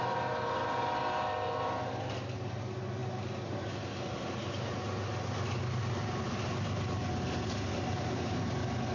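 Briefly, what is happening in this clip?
Heard from inside a moving city bus running alongside a CN diesel-hauled intermodal freight train: a steady low engine rumble underneath.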